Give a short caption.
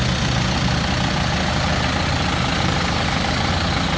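Hyundai County minibus engine running steadily at low revs as the bus moves slowly.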